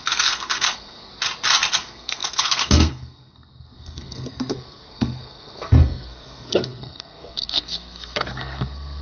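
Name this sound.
puzzle cube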